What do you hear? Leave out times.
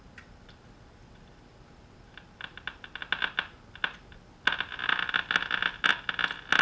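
Crackling, buzzing noise from the speaker of an early-1930s Silvertone 1704 tube radio as its line voltage is raised.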